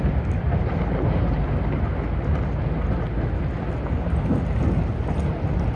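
Small cargo ship passing close through drift ice: a steady low rumble with wind buffeting the microphone, and scattered light crackles of ice floes against the hull.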